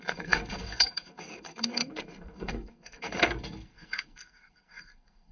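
Metal parts of a Yamaha Slider scooter's variator (CVT drive pulley and its washers) clinking and scraping as they are slid off the crankshaft and handled by hand. The result is a run of irregular clicks and clatters, loudest near the start and again past the middle.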